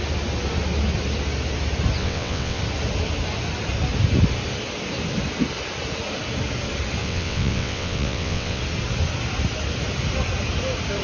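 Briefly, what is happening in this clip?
City sidewalk ambience: steady street noise with passers-by talking.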